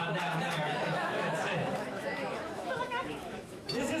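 Crowd chatter: many people talking at once, the voices overlapping and indistinct, dipping briefly near the end.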